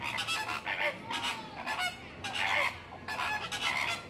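A flock of flamingos calling, many short goose-like honks overlapping without pause. This is the group honking that goes with their head-flagging courtship display, heads jerking left and right.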